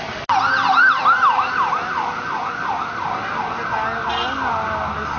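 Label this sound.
siren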